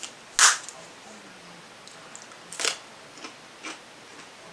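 A plastic seasoning shaker bottle set down on a table with one sharp knock about half a second in, followed by a few faint clicks and rustles of handling.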